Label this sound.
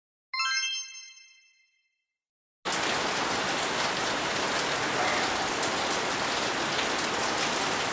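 rain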